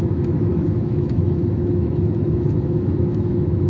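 Steady in-flight cabin noise of an Airbus A321-200 heard from a window seat over the wing: a low rumble of engines and airflow with a steady hum.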